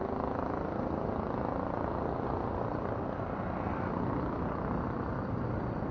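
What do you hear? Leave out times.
Steady hum of distant road traffic, even throughout with no single sound standing out.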